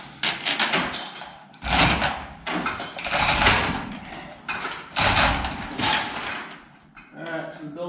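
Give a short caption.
Metal chain of a hand-operated chain hoist rattling and clanking as it is pulled and shifted, with a quick run of sharp clinks and two longer noisy rushes of chain.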